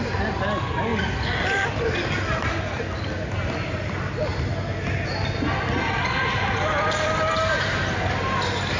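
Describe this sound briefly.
Live basketball game sounds in a gym: a basketball bouncing on the hardwood court while players and spectators call out. The sound echoes around the large hall.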